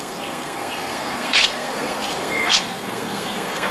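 Steady background hiss of an outdoor scene, with two short, sharp high sounds about a second apart.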